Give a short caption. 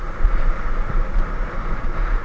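Steady wind rush and buffeting on the microphone of a camera riding along a road, over a low rumble of road noise.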